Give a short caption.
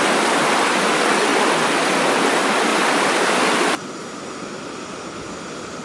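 Mountain stream rushing over rocks, a loud and steady flow of water.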